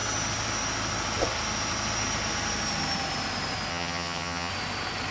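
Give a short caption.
Cummins QSB 6.7 inline-six turbodiesel running a speedboat.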